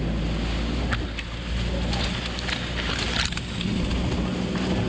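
Sherp ATV's diesel engine running steadily as the machine pushes through brush and saplings. Several sharp crackles of branches snapping and scraping against it are heard, most of them in the first few seconds.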